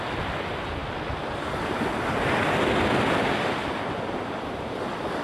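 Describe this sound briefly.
Sea waves washing.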